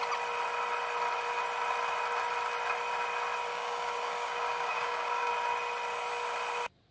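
Small bench metal lathe running and turning down a small rod: a steady hiss with a constant whine over it, after a couple of short falling squeals at the start. It stops abruptly near the end.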